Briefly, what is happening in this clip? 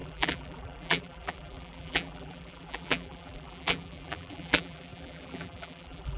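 Lever-action grease gun being pumped through a locking grease coupler onto a zerk fitting, forcing grease into the linkage.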